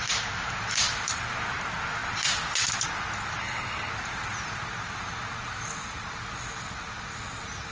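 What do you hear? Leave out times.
CYMA CM041 MP5 airsoft electric gun firing single semi-auto shots as sharp cracks.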